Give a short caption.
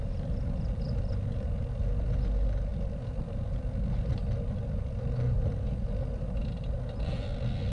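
Steady wind buffeting on the microphone mixed with the low rumble of wheels rolling on asphalt while moving along a paved path.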